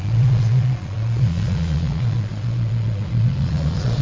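2003 Toyota 4Runner's 4.7-litre V8 running at low revs under load on a rock climb, its low note swelling and easing with the throttle about once a second.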